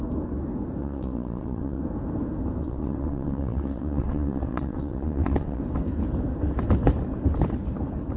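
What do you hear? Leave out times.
Steady low rumble of a vehicle driving at highway speed, engine and tyre noise heard from inside the cab.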